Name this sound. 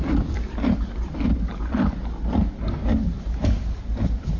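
horse chewing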